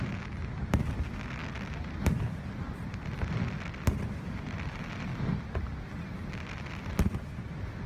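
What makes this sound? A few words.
fireworks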